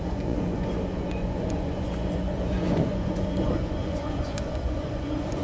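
Passenger railway coach running along the track, heard from inside: a steady low rumble of wheels on rail. A low, steady hum stops about three and a half seconds in, and there are a few light clicks.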